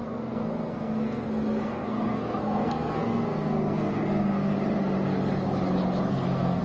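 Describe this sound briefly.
Douglas C-47 Dakota's twin radial engines running in a low flypast, growing louder as it approaches.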